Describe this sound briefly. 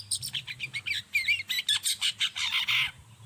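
Juvenile long-tailed shrike chattering in bouts of rapid, scratchy chirps.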